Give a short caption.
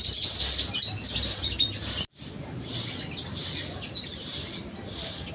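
Garden birds chirping and singing, with short trills and rising and falling phrases.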